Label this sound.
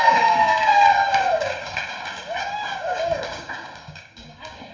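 child squeal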